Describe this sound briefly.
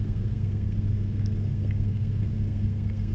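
A steady low hum heard through water, with a few faint ticks scattered through it.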